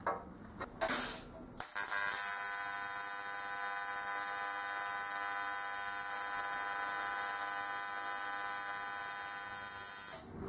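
AC TIG welding arc on thin aluminum sheet, a steady electric buzz while a tack weld is made with the amperage turned up. It starts suddenly about two seconds in and cuts off shortly before the end.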